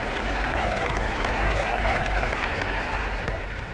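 Large audience applauding, a dense steady clapping that dies away near the end.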